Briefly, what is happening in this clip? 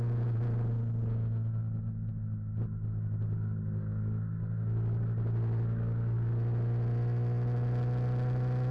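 Yamaha YZF-R15's single-cylinder engine heard from the bike's cockpit during a track lap.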